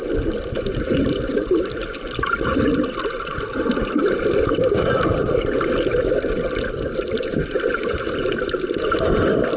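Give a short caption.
Muffled, churning water noise as heard by a camera held underwater, rising and falling irregularly, with a few brief clicks.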